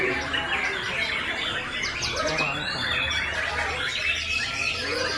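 Many caged songbirds, a white-rumped shama (murai batu) among them, singing over one another: a dense, unbroken mix of whistles, chirps, sweeping notes and fast trills.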